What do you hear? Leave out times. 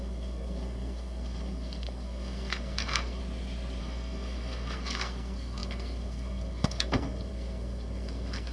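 Cats chewing dry kibble from a plastic tub.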